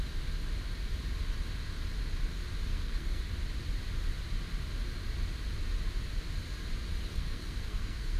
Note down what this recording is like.
Petrochemical Factory Sound, Traffic sound